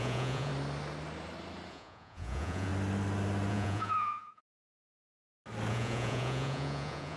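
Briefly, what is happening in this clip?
Four cars drive past one after another, each a short rising engine swell.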